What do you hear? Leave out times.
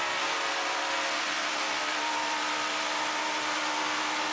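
Motorcycle engines running and being revved.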